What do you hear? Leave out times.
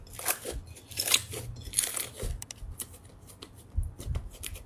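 Slime and squishy toys squeezed and kneaded by hand.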